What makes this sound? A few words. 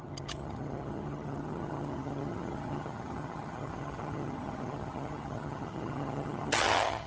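revolver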